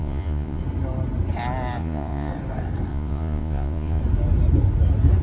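Steady low rumble of a car driving along a road, heard from inside the moving car, swelling a little about four and a half seconds in.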